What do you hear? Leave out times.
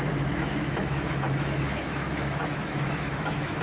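Tour boat's engine running with a steady low hum while the boat cruises, with irregular sharp clicks over it.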